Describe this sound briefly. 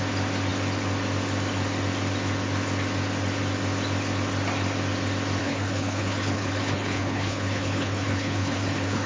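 Aquarium pump humming steadily, with the bubbling of air stones in the tank.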